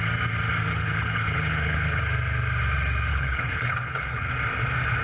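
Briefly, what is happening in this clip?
Yamaha YXZ1000R's three-cylinder engine running while driving, heard from inside the cab.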